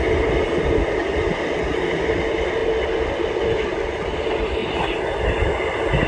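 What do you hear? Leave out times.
Boeing 787 Dreamliner's jet engines running at taxi power: a steady whine and rush over a low rumble.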